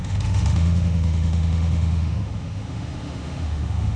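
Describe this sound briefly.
Engines of big lifted pickup trucks running loud and low as the trucks roll slowly over the sand.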